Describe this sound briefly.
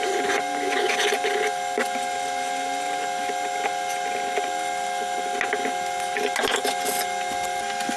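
Plywood box parts being handled and fitted together: sharp clicks, taps and knocks of thin wood, with two longer spells of dense crackle, over a faint steady hum.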